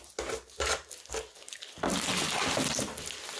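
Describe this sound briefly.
Hands squishing, stretching and pressing a thick mixed slime packed with foam beads: irregular sticky squelches and crackling, with sharp pops and clicks now and then as the slime is worked.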